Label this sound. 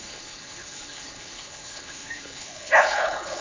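dog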